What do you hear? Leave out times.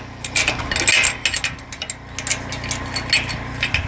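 Irregular light metallic clicks and clinks as a steel angle bracket with a welded loop is handled and fitted against a galvanized steel post and base plate.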